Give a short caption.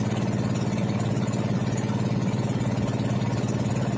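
Motorized outrigger banca's engine running steadily, a constant low drone that holds the same pitch and level throughout.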